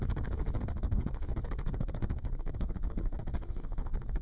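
Gusty storm wind buffeting the microphone: a loud, rumbling flutter that cuts out for an instant near the end.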